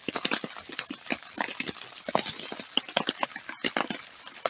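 Wood campfire crackling with many irregular small pops and taps, while rain patters around it.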